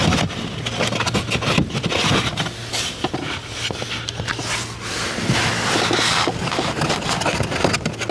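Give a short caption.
A felt-lined plastic under-dash trim panel being worked back into place by hand: irregular scraping, rustling and clicks of plastic against plastic and carpet.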